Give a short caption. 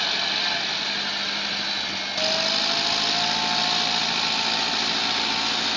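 Massey Ferguson 385 tractor's diesel engine running as the front blade pushes soil, its pitch rising and falling with the load.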